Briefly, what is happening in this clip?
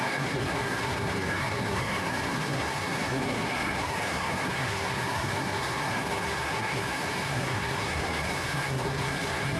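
Ganz-Mávag M1 metro car pulling out and running through the tunnel, heard from inside the car.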